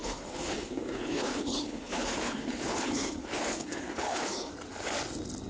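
A hiker's footsteps on a sandy, gritty trail at a steady walking pace, about three steps every two seconds.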